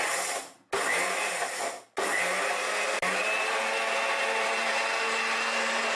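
Electric mixer grinder with a steel jar grinding dry aloo bhujia with green chilli and ginger to a coarse mix. It runs in two short pulses of about a second each, then runs steadily for about four seconds.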